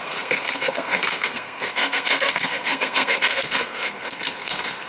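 Hand saw cutting through a tree limb, with quick, uneven rasping strokes.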